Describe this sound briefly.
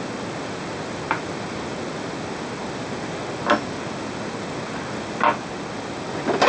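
A chef's knife on a wooden cutting board.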